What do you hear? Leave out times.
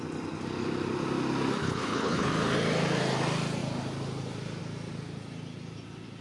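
Motor vehicles driving past on the road, one after another: three pass-bys, each swelling and fading away.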